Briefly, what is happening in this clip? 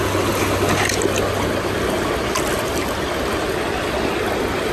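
Shallow river water running and swirling around a plastic gold pan as it is dragged through to scoop gravel.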